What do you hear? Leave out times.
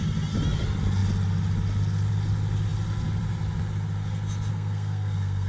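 John Deere 8100 tractor's six-cylinder diesel engine running steadily under load while pulling a disc harrow, heard muffled inside the cab.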